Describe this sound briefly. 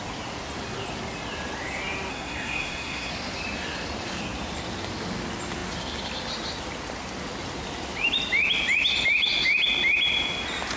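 Birds singing over a steady outdoor hiss: scattered chirps and several fast trills of repeated notes.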